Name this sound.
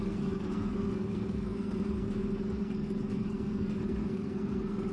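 combine harvester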